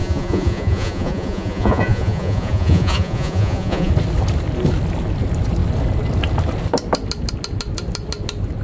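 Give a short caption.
Ramen stall kitchen at work: clinks and knocks of bowls and utensils over a steady low rumble.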